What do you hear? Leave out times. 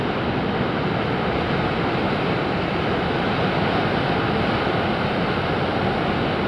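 Heavy Pacific surf breaking over coastal rocks: an unbroken, steady wash of noise, muffled by tape over the microphone.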